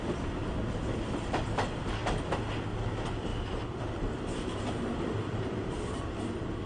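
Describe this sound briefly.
El Chepe passenger train running on its rails, heard from aboard: a loud, steady rumble of wheels and cars with scattered sharp clicks.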